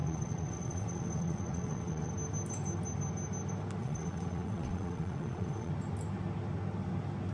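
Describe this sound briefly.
Steady hum of a household appliance running.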